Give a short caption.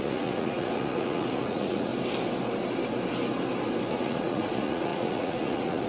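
Steady hum of air-conditioning equipment running.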